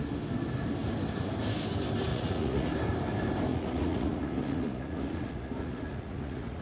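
Train moving along a station platform: a diesel locomotive hauling a passenger carriage, running steadily. A short hiss about two seconds in.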